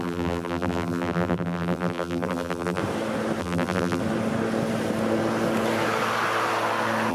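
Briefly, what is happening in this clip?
Cordless battery lawnmower (Mountfield MC380 Li) starting up.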